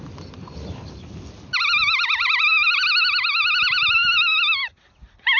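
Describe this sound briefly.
Alpaca humming.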